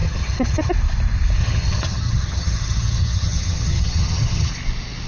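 Water hissing and spraying out of holes in a pressurised garden hose while a dog bites and drinks at the jet, with a couple of brief squeaks about half a second in.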